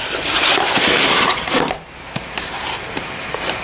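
Handling noise from unboxing: rustling and shifting of the box and its packing, with one sharp tap or knock a little before the middle, then quieter fumbling.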